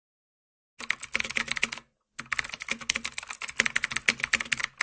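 Rapid clicking of typing on a computer keyboard, starting about a second in, breaking off briefly near the two-second mark, then carrying on.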